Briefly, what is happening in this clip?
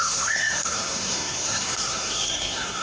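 Forest ambience with birds calling: scattered short high chirps and ticks over a thin, steady whistle-like tone that breaks off and resumes.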